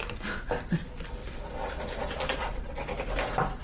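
Plastic takeout food containers being handled on a table: irregular rustling and light clicks, with one sharper knock near the end.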